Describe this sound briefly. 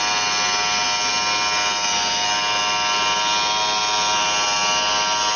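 Electric orbital pipe-cutting machine running on a large-diameter steel pipe: a steady buzzing motor whine that wavers slightly in pitch.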